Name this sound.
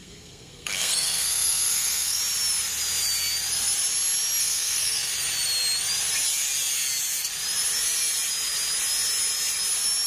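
angle grinder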